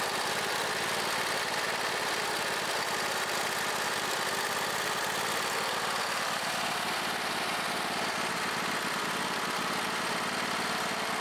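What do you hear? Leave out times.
Husqvarna YTH2448 riding mower's engine running steadily at a low speed.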